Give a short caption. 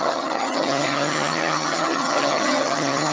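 Mercedes-AMG GT twin-turbo V8 revving hard in a smoky burnout, its rear tyres squealing as they spin.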